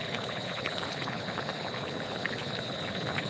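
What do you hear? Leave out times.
Samgyetang broth cooking in a pot over a small gas canister stove.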